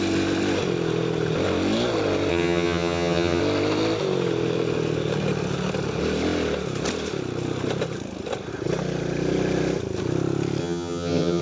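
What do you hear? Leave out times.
Pit bike engine running hard while the bike is ridden, its pitch rising and falling over and over with the throttle.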